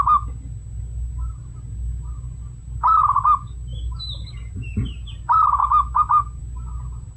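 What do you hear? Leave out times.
Zebra dove cooing.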